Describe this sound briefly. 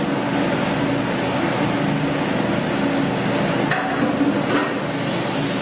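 A steady whirring hum and hiss.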